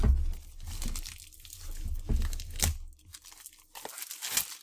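Plastic shrink wrap being peeled and torn off a cardboard box, crinkling and crackling in irregular bursts, with a low rumble of the box being handled over the first three seconds.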